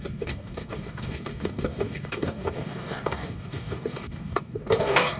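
Chicken wings being tossed in sauce inside two metal baking pans held rim to rim: light rubbing and scraping with many small irregular taps as the pans shift in the hands.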